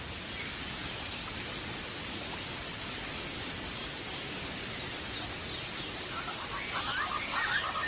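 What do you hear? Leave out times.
Steady rain falling with birds calling over it.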